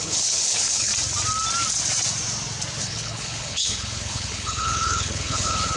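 Three short, thin, slightly rising whistle-like animal calls over a steady low hum and a faint high hiss, with one sharp click about three and a half seconds in.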